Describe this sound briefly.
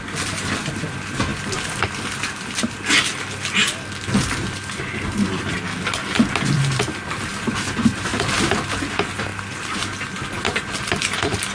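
Three-week-old poodle puppies playing: short, sharp yips.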